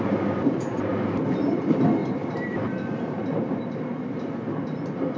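Running noise inside a JR Kyushu 813 series electric train car (KuMoHa 813-302): a steady rumble of wheels on rail, with a few knocks from the track, the loudest near the end.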